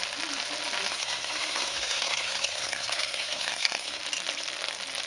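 Pork spare ribs sizzling in hot oil in a pot on medium-high heat: a steady, crackly frying sound as the meat browns.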